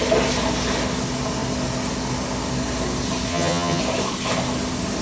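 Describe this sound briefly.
Kitchen tap running steadily into the sink while a plastic syringe is rinsed out under it.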